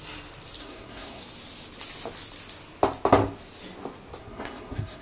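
Clear plastic bag crinkling and rustling as a flat folder is slid out of it and handled, with scattered small clicks. A few louder bumps about two and a half seconds in.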